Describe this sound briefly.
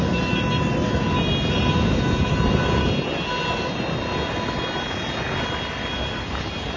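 Cars and motorcycles of a motorcade driving past: a steady din of engines and traffic, with long steady high tones sounding on and off above it.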